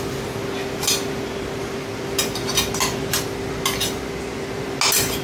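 A metal spoon scraping and tapping against the inside of a small stainless-steel mixer-grinder jar, a string of sharp metallic clicks with the loudest cluster about five seconds in.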